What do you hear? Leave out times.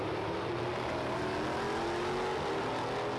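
Two drag cars, a twin-turbo LSX V8 1973 Chevrolet Impala donk and a supercharged Jeep Grand Cherokee Trackhawk, launching and running at full throttle down the strip. The engine note rises as they accelerate.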